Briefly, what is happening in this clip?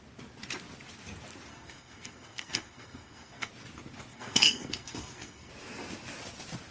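Two young Chihuahua puppies playing and scrambling on bedding and puppy pads: scattered light taps, scratches and rustles.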